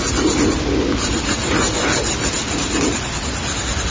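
Crayon scribbling on paper: faint, rapid, even back-and-forth shading strokes, with a brief pause about a second in.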